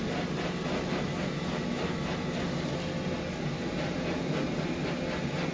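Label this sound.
machine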